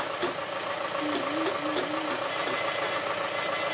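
Tractor engine of a tractor-pulled passenger train ride idling steadily, a continuous engine hum.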